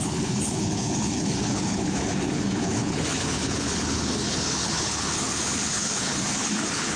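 Pakistan Railways passenger train passing close by at a level crossing: its diesel locomotive and then its coaches roll past, with a steady, loud rumble of wheels on the rails.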